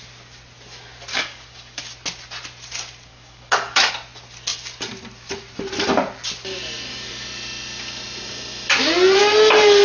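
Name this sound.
cast-iron parts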